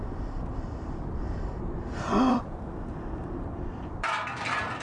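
A man's short startled gasp about two seconds in, then crickets chirping from about four seconds in.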